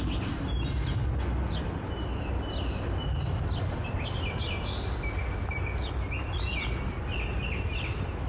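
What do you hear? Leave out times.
Birds chirping and singing, many short calls and trills, over a steady low rumble.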